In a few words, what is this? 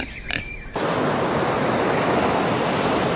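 nature ambience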